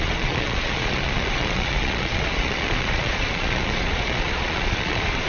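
Floodwater pouring from the open floodgates of the Shimen Dam spillway: a steady, continuous rush of water and spray.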